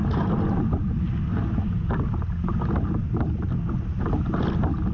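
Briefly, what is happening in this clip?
Whitewater rapids of a river in high flow (430 m³/s) rushing loudly around a kayak, with frequent short splashes from the paddle and waves. Wind and water buffet the camera microphone, giving a heavy low rumble.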